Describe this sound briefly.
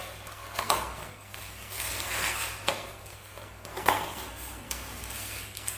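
Small cardboard boxes being handled, their top flaps and inner paper folded shut and tucked in.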